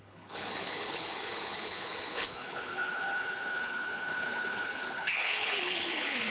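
Vacuum cleaner running, a steady rushing motor noise with a whine over it. The whine changes pitch abruptly about a third of the way in and again past the middle, then glides up and down near the end.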